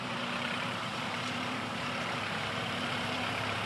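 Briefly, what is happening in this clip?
Massey Ferguson 2607 tractor's diesel engine running as the tractor drives across soft mud.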